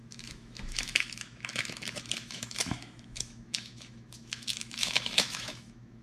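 Foil Pokémon booster pack wrapper being torn open and crinkled by hand, a run of sharp crackles that dies down near the end.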